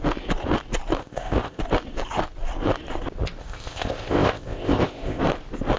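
Close-miked crunching of crushed shaved ice being bitten and chewed, a rapid run of crisp crunches several times a second.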